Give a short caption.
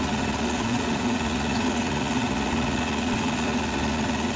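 16mm film projector running: a steady mechanical hum with one constant low tone over a whirring hiss.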